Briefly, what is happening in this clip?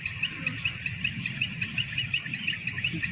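Lesser whistling ducks calling.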